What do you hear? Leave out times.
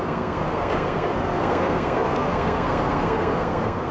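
Heavy tracked demolition excavators at work: a dense, steady mechanical din of diesel engines and hydraulics mixed with the rumble of concrete rubble.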